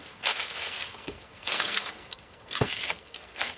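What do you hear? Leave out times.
Irregular rustling and crunching, several times, broken by scattered sharp clicks and knocks.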